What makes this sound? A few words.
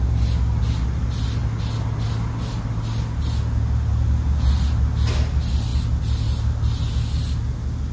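spray can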